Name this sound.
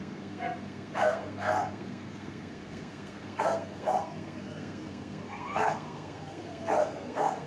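dog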